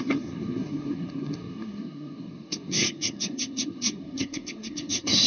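Gondola cable car passing a support tower: a steady low hum in the cabin, then, about two and a half seconds in, a quick run of clacks at about seven a second as the cabin's carrier rolls over the tower's sheave wheels. A short rush of noise follows near the end.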